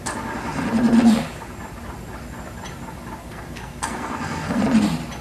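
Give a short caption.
Ventilator-assisted breathing.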